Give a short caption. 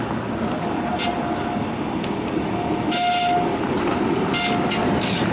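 Škoda 15T ForCity electric tram approaching and passing close by on its rails.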